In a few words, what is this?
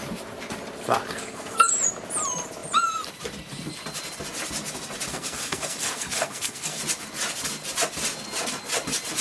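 puppy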